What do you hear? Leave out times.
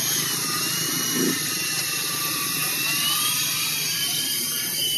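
Small electric motors of a toy RC helicopter whining as it flies, their pitch rising and falling again and again, over a steady low rumble.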